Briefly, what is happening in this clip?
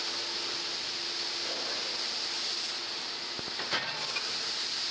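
Aluminum melting furnace hissing steadily while molten metal is worked in its crucible, with a few brief knocks.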